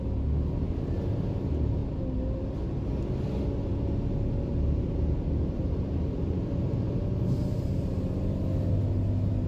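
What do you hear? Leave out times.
Volvo B7 double-decker bus's diesel engine and drivetrain heard from inside the upper deck.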